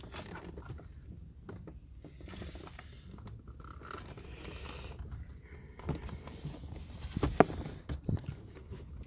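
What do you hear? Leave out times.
Clicks, scrapes and knocks of a power seat and its bolts being worked into place in a C4 Corvette.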